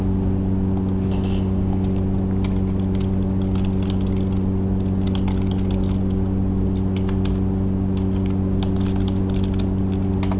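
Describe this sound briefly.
Computer keyboard typing in irregular runs of key clicks, over a steady low electrical hum.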